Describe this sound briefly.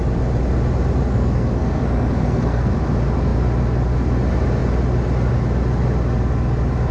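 Rotax 582 two-stroke engine and propeller of an X-Air microlight droning steadily in cruise flight, heard from inside the cockpit.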